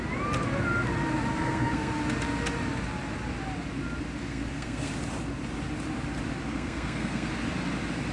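A distant siren wailing faintly: its pitch rises about half a second in, then slowly falls away over the next couple of seconds. Under it runs a steady low rumble of background noise.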